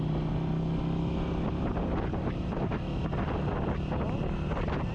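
Small motorcycle engine running as the bike rides along, heard from the rider's seat, with wind buffeting the microphone.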